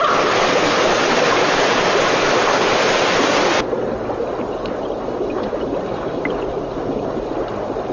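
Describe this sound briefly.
Steady rush of a rainforest river flowing.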